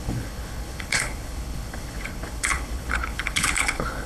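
Typing on a computer keyboard: a few scattered keystrokes, then a quick run of several near the end.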